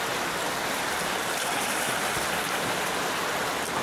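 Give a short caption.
Steady rush of flowing river water, with several short splashes and knocks as a slalom canoe is capsized and rolled back upright with a paddle.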